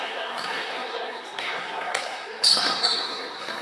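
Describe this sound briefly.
Indoor basketball game in an echoing gym: the ball bouncing on the hardwood court, sneakers squeaking, and indistinct shouts from players and spectators.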